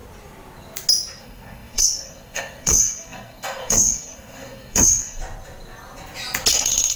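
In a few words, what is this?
lovebird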